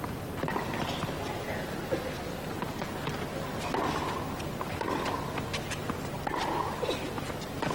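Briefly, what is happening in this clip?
A tennis ball struck back and forth with rackets in a long rally, starting with a serve.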